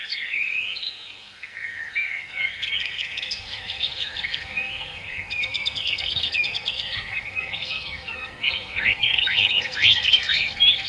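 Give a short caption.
A dense chorus of many small birds chirping and twittering without a break.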